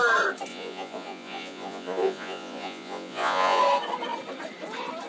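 The end of a rooster's crow, falling in pitch and stopping about half a second in, from a Black Australorp–Light Brahma cross. Soft, scattered clucking from chickens follows, with one louder call about three and a half seconds in.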